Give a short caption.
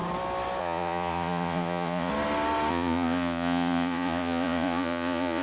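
1100cc jet-ski engine driving a homemade jet boat's water jet, running hard.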